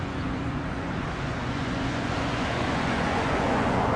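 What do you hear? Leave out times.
Street traffic.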